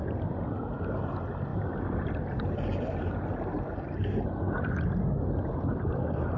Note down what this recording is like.
Recorded in stereo with two hydrophones and an H4n recorder.